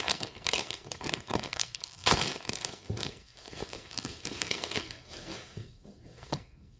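Foil booster-pack wrapper being torn open and crinkled in the hands, with the loudest crackle about two seconds in; the crinkling dies away after about six seconds.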